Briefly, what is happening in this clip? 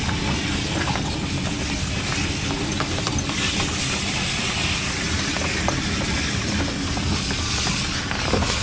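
A sewer jetter's hose reel turning to wind the black high-pressure hose back in, over a steady machine motor, with scattered clicks as the hose lays onto the drum.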